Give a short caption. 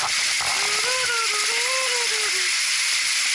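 Water gushing from a fill pipe and splashing into the basin of an Evapco cooling tower as the tower is filled: a steady rushing splash.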